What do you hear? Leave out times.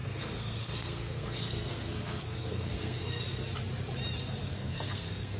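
Outdoor ambience: a steady low hum with faint, scattered short chirps and ticks over it.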